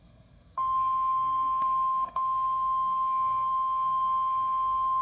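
National Weather Service warning alarm tone (the 1050 Hz NOAA Weather Radio alert tone) sounding through a Midland weather alert radio's speaker: one steady, unbroken high beep that starts about half a second in, drops out for a split second once, and carries on. It is the tone sent during the Required Weekly Test that switches on alert receivers.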